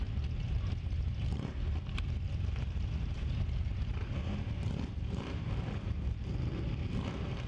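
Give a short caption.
Dozens of motorcycles, many of them Harley-Davidsons, running together in a loud, steady, deep rumble.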